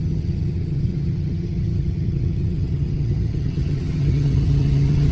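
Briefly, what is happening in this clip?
The Cummins 6.7-litre turbo-diesel of a 2007 Dodge Ram 2500 idling steadily, with an even low hum.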